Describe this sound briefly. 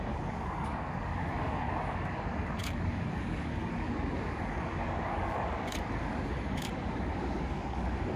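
Steady outdoor rumble of road traffic and airport noise that swells and fades slowly.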